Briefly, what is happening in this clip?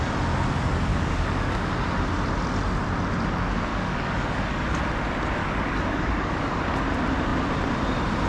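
Street traffic noise.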